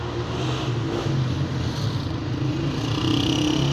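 An engine or motor running steadily: a low hum with a higher tone above it, over a background of noise.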